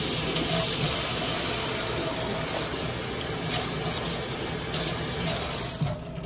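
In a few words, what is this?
water tap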